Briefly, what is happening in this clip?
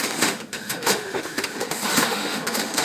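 Neopost DS-35 folder inserter running, feeding, folding and inserting checks into envelopes and sealing them.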